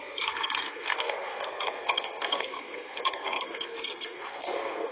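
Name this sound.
hiss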